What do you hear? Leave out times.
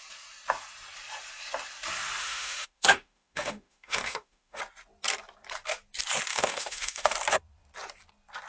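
A run of close-up kitchen sounds: clicks and knocks of utensils on bowls and pans.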